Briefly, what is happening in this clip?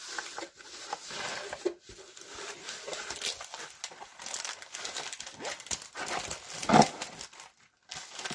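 A rolled diamond-painting canvas and its plastic cover film being unrolled and flattened by hand: irregular crinkling and crackling.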